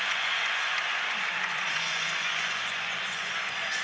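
Steady cheering of a packed basketball arena crowd, a continuous wash of many voices and noise.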